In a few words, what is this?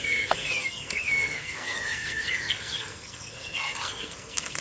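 rice hulls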